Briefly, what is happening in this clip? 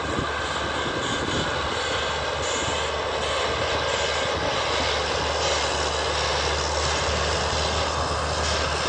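Self-propelled crop sprayer's engine running steadily as it drives across the field spraying, growing gradually louder as it approaches.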